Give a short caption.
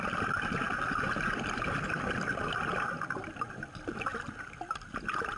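Scuba diver breathing through a regulator, heard underwater through the camera housing.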